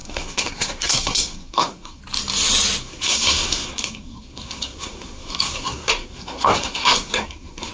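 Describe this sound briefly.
Handling noise from opening a cardboard box of 12 g CO2 capsules and taking out a metal capsule: scattered light clicks and taps.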